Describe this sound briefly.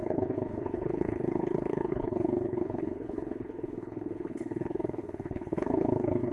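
Small 110cc motorcycle engine running under way on a dirt trail.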